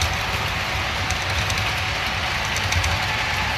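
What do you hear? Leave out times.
Model freight train cars rolling steadily along the layout track, a continuous low rumble and whir of small wheels on rail with scattered light clicks over the rail joints.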